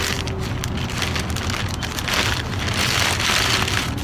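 Plastic packaging crinkling and rustling as it is handled and opened, with a louder stretch of rustling a little past halfway.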